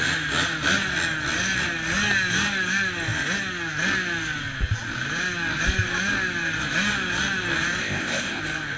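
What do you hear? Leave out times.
Motocross bike engine heard close up, revving up and down over and over as the throttle is opened and closed while the bike is ridden slowly.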